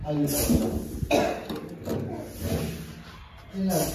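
Indistinct voice sounds with no clear words, including short cough-like or throat-clearing sounds.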